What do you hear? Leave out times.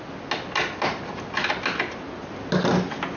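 Irregular plastic clicks, taps and clacks as laptop parts and small tools are handled during disassembly, sometimes in quick clusters, with a few louder knocks.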